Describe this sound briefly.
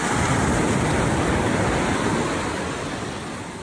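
A sea wave breaking and washing up the beach.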